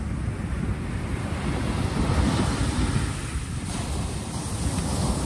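Small sea waves breaking and washing up a pebble beach, over a steady low rumble of surf. The hiss of the wash swells about halfway through and again near the end.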